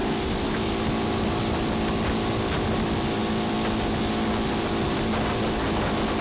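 Boat's outboard motor running steadily at speed while towing, with an even engine tone and the rush of wind and churning wake.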